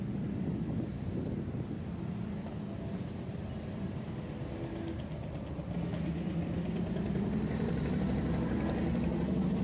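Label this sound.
vehicle engine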